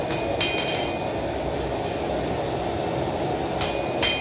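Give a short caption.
Hand hammer striking red-hot steel on an anvil, forging a knife blank from heavy-machinery flange steel.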